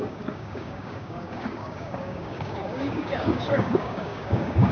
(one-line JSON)
{"title": "Boys tombstoning off Portland Bill", "date": "2010-09-21 11:41:00", "latitude": "50.52", "longitude": "-2.45", "timezone": "Europe/Berlin"}